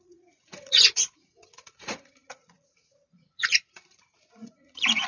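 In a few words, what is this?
budgerigar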